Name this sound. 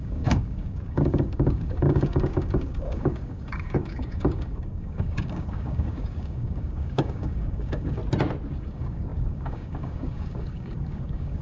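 sailboat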